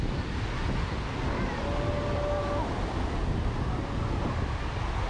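Surf breaking along the shore, with wind buffeting the microphone as a steady low rumble. A faint, brief, steady tone sounds for about a second midway through.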